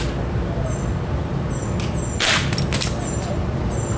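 A single sharp BB gun shot a little past halfway through, followed by a few quick lighter clicks, as the rope-hung target is knocked down. High, short bird chirps repeat in the background.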